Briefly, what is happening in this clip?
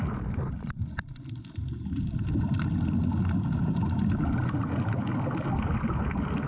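Steady underwater rumble with a hiss over it, heard through a camera submerged on a dive.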